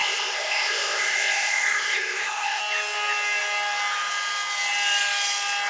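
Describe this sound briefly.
Electric motor and propeller of an RCPowers F-22 foam model jet in flight, a steady droning hum whose pitch wavers slightly and swells and fades as the plane turns.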